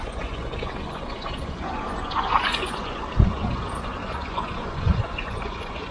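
Fountain water trickling and splashing steadily from a spout into a stone basin, with two short dull low thumps, one just past halfway and one near the end.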